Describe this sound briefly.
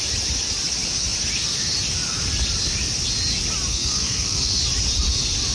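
Steady, high-pitched drone of a chorus of summer insects.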